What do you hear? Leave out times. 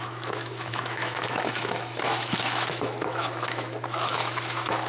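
Clear plastic shrink wrap being torn and crumpled off a trading card box, in irregular crinkling bursts, over a steady low electrical hum.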